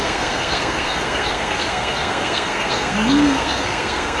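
A small bird chirping rapidly and evenly, about three short high notes a second, over steady background noise. About three seconds in, a single low call rises in pitch and then levels off, the loudest sound.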